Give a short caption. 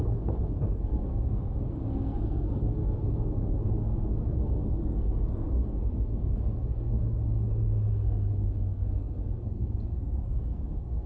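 Car engine, exhaust and road noise heard from an onboard camera while cruising.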